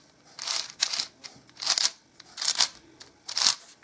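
Layers of a plastic 5x5 puzzle cube being turned by hand: about five quick, separate turns, each a short plastic scrape and click, as a set move sequence is carried out.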